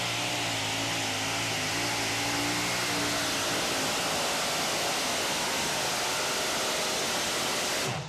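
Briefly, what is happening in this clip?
Two-wheel-drive pulling truck's supercharged engine at full throttle as it drags the weight sled.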